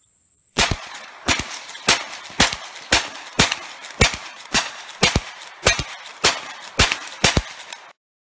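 Rossi R92 lever-action .357 Magnum rifle firing .38 Special handloads in a rapid string: about thirteen loud shots, roughly two a second, each followed by a quick echo. The string cuts off abruptly near the end.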